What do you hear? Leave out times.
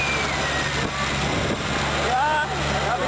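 Engine of a small homemade trial tractor running under load as it crawls through deep mud.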